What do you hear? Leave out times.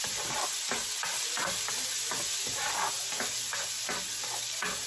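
Minced garlic sizzling in hot pork fat and coconut oil in a cast-iron skillet as it sautés to brown, with a spatula scraping and knocking against the pan in irregular strokes as it is stirred.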